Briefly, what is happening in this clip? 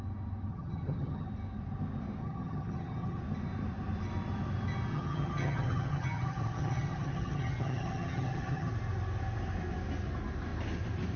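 Norfolk Southern diesel-hauled coal train approaching and passing: a low locomotive rumble and rail hum grow steadily louder as it nears.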